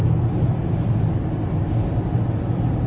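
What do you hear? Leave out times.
Steady road and engine noise inside a moving car's cabin at motorway speed, a continuous low rumble.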